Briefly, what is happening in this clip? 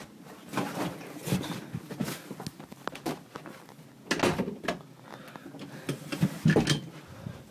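Handling noise from a handheld phone being moved about in a small room: scattered rustles, clicks and knocks.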